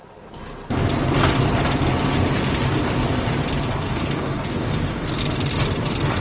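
Honda Civic being driven, heard from inside the cabin: a steady low engine hum with a broad road and tyre hiss. It comes in suddenly about half a second in, after a near-quiet start.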